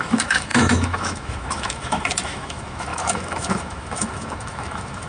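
Lifting chain clinking and rattling on an engine hoist holding a pulled engine, with scattered small metal clicks and one loud metal clank under a second in.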